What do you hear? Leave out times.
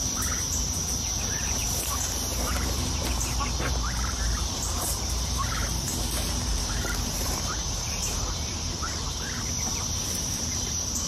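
Chickens clucking on and off throughout.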